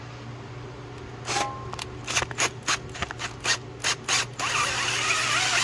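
Cordless drill boring into the broken plastic wheel speed sensor stuck in a steering knuckle. It runs in short stabs of the trigger, about three a second, from about one and a half seconds in, then is held on for over a second near the end.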